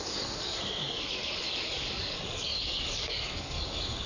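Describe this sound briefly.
Woodland songbirds singing.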